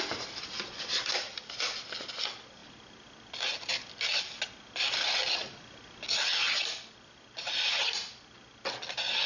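Freshly sharpened hunting knife slicing through a thin paper sticky note, a paper test of the edge: a run of short hissing slices, about one a second, with crinkly paper noise at the start.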